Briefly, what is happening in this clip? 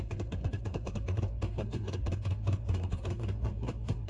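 Trabant two-cylinder two-stroke engine idling steadily with no exhaust pipe fitted, so its rapid, even pulses come straight out of the open exhaust. It is warming up just after a cold start, having sat unstarted for four or five months.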